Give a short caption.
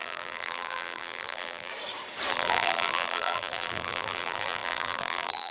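Basketball game sounds: the ball dribbling and sneakers squeaking on the hardwood court over steady arena crowd noise.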